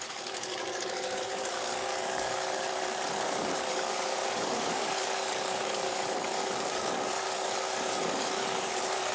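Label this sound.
fishing reel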